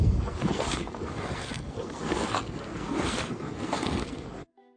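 Bare feet wading through a shallow creek, splashing and sloshing water with each step. The sound cuts off suddenly near the end.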